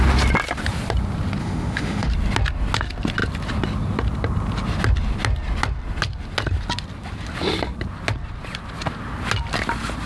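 Firewood being split into kindling with a blade: a run of sharp, irregular knocks and cracks of wood, one or two a second. A steady low hum comes in near the end.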